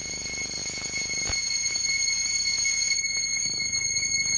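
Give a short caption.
Horror-film soundtrack effect: a high, steady whistle-like tone held over a low rumbling drone that grows steadily louder.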